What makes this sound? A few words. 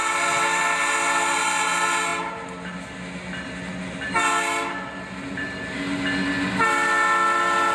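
train horn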